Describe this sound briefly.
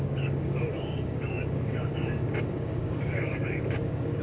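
Steady drone of a pickup truck's engine and tyres inside the cab while climbing a long hill, with bursts of indistinct, thin-sounding talk like two-way radio chatter coming and going throughout.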